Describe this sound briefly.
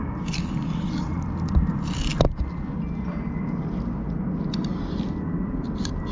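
Knife cutting and scraping through salmon flesh and bone as the head and fins are separated.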